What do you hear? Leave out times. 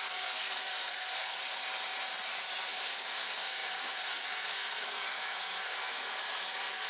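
Stihl chainsaw running steadily at high speed as it cuts into a round log.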